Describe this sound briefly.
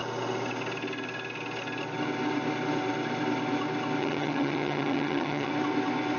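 Metal lathe starting up and turning down the outside diameter of a Zastava M70 AK rifle barrel: a steady machine whine with several fixed tones over the noise of the cut.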